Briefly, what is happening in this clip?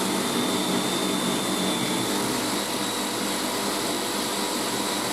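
Electric motor spinning a cloth buffing wheel on a mandrel, running steadily with a high whine, while a red micarta knife handle is buffed against it.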